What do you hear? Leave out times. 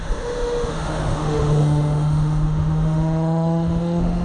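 A historic racing coupe's engine accelerating hard past and away up the hill.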